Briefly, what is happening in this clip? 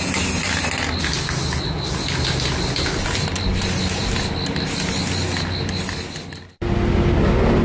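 Aerosol spray-paint can hissing in many short bursts with brief gaps between them.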